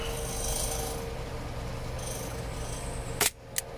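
A WE Hi-Capa 5.1 gas blowback airsoft pistol fires a single shot through a chronograph near the end, one sharp loud crack, with a much fainter click a third of a second after. The shot, a 0.20 g BB, clocks about 349 fps. Before it there is only light handling rustle.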